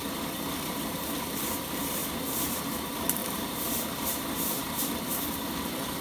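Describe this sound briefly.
Brake lathe running with a steady low hum.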